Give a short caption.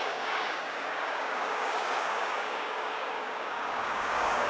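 Airbus A319 jet airliner on approach and landing.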